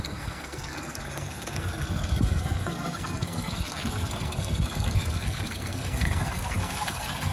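Water from a garden hose pouring into a metal-lined chest freezer, the stream splashing steadily onto the shallow water pooling in its bottom as it fills.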